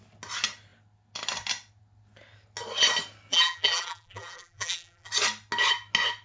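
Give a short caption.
A metal fork scraping and clinking against the inside of a wok as pasta in sauce is pushed out into a bowl.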